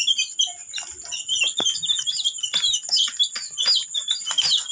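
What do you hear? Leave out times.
Baby chicks cheeping in a group: a constant stream of short, high peeps, with scattered light taps and clicks.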